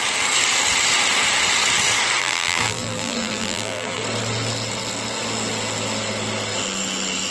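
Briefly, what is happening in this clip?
A few faint clicks of handling.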